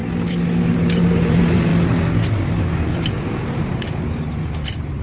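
A motor vehicle's engine runs steadily nearby, swelling about a second in and easing off toward the end, with sharp metallic clicks about once a second from a hand tool working on the studs of a tractor's service plate.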